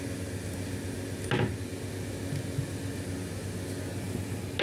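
Small handling knocks: a sharp tap about one and a half seconds in and two quick clicks near the end, as a test clip and a titanium bolt are set down by a plastic cup. A steady low hum runs underneath.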